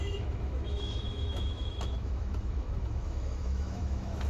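Steady low rumble of background traffic, with a high horn-like tone lasting about a second, about a second in, and a few light clicks of RCA cable plugs being handled.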